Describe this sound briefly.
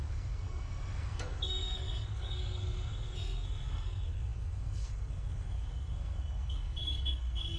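Steady low rumble of an idling vehicle engine with street traffic, broken by a few passing horn toots and several sharp metal clicks as a spanner works on the tow van's steel underlift arms.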